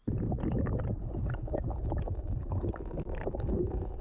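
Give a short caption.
Muffled underwater rushing and gurgling with crackling clicks, as heard by an underwater camera while a small crankbait lure is pulled through the water.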